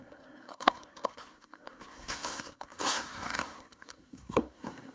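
Handling noises from an Umnaya Bumaga cardboard model box wagon on a wooden table: scattered light clicks and taps, a rustling scrape in the middle as the wagon is turned back onto its wheels, and a soft thump near the end.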